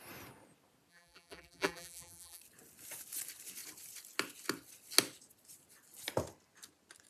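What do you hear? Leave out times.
Small screwdriver backing out screws from a laptop's metal SSD shield, with scattered light clicks and knocks among the rustling of gloved hands.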